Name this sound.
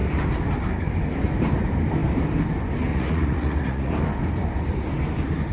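freight train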